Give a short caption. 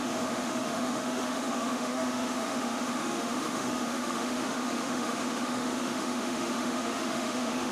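Stone-cutting saw machine running with a steady hum.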